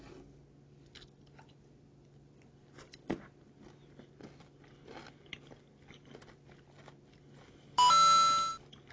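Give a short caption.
Close chewing of fermented skate (hongeo): soft wet chewing with crunches, and light clicks of metal chopsticks, over a faint steady hum.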